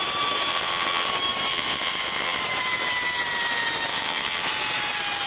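Zip line trolley pulleys running along the steel cable: a steady whine whose pitch slowly falls as the ride slows toward the landing platform, over a loud rushing hiss of wind and cable noise.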